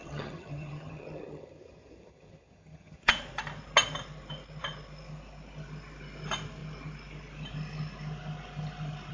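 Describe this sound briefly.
Glass beer bottle knocking and clinking against the rotary attachment of a laser engraver as it is set in place: a handful of sharp clinks.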